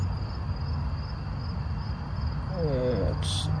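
Crickets chirping steadily over a low background rumble.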